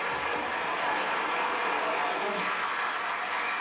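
Large audience applauding, a steady, even clapping.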